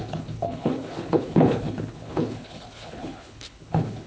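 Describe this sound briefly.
Metal spoon stirring melted chocolate in a small stainless-steel pot, with irregular scraping strokes and knocks against the pot's sides, a few of them sharper. This is the stir-through of the chocolate while it is being tempered.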